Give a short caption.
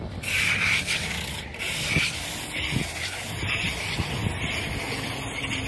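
Flat trowel scraping and rubbing as it skims a thin coat of cement-based patching and resurfacing mortar across a concrete sidewalk.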